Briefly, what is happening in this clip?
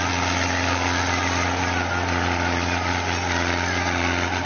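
Mahindra Arjun 605 tractor's four-cylinder diesel engine running steadily under heavy load while hauling a full trailer.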